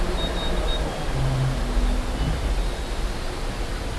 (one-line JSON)
{"title": "enscherange, railroad crossing with gates", "date": "2011-09-13 13:24:00", "description": "At a railroad crossing with gates. The sound of an alarm signal and the closing of the gates then one train passing by - the sound of train hooting in the valley and then another train passing by in the opposite direction.\nEnscherange, Bahnübergang mit Bahnschranken\nEin einem Bahnübergang mit Bahnschranken. Das Geräusch eines Warnsignals und das Schließen der Schranken, dann fährt ein Zug vorbei - das Geräusch des Zugs, der im Tal tutet, dann fährt ein anderer Zug in die entgegengesetzte Richtung vorbei.\nEnscherange, passa à niveau avec barrières\nSur un passage à niveau avec barrières. Le son d’un signal d’alerte et la fermeture des barrières quand un train passe – le bruit du train klaxonnant dans la vallée et ensuite, celui d’un autre train passant dans la direction opposée.", "latitude": "50.00", "longitude": "5.99", "altitude": "320", "timezone": "Europe/Luxembourg"}